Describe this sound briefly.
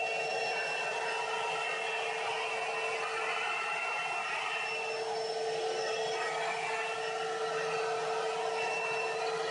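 Wet-and-dry tub vacuum running continuously, sucking polystyrene beanbag beads up through its hose and long pipe. It gives a steady motor hum over rushing air, and the higher part of the sound shifts now and then as the nozzle works through the beads.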